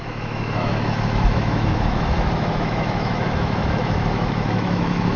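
Diesel engine of a day-cab semi tractor running steadily as the truck drives slowly across grass, growing louder about a second in as it comes closer.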